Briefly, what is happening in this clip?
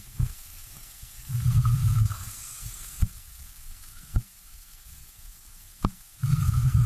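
Scuba diver's regulator exhaust bubbles.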